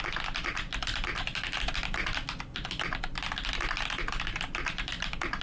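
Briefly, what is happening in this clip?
Fast, continuous typing on a KBD75v2 mechanical keyboard fitted with lubed NovelKeys Cream linear switches and GMK doubleshot ABS keycaps: a dense stream of keystroke clacks, broken by a few brief pauses.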